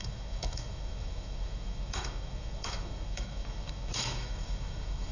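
Computer keyboard keys struck one at a time: a few light clicks early, sharper taps about two and three seconds in, and the loudest keystroke about four seconds in, as the pasted command is entered in the terminal.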